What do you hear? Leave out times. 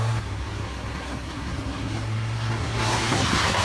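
Heavy diesel earthmoving machine running steadily.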